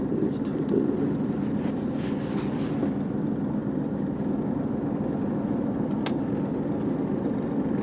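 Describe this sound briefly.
Boat engine running steadily underway, a low, even drone.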